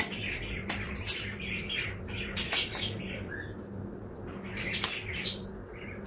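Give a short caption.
Steel spoon clinking and scraping on a stainless steel plate as rice gruel is eaten, in short irregular clicks, over a steady low hum.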